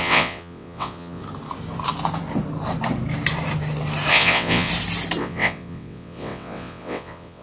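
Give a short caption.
A crisp biscuit crunching as it is bitten and chewed, with scattered crackling bites.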